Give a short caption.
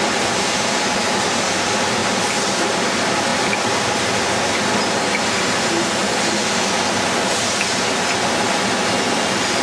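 Glass-bottle bottling line running: a steady, dense din of glass bottles rattling and clinking along the conveyors and filling machinery.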